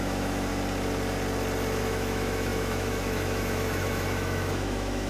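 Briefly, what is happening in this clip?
John Deere 1025R compact tractor's three-cylinder diesel engine running steadily while the loader works dirt.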